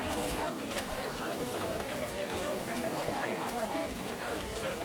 Soundscapes > Urban
Calpe Market 3
spanish, street, people, market, chatter, voices, field-recording, Tascam-DR-40X